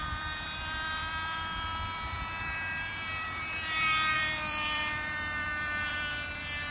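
Tiny Cox Tee Dee .020 two-stroke glow engine on a model biplane in flight, a steady high-pitched buzz that gets louder and drops slightly in pitch about four seconds in as the plane passes.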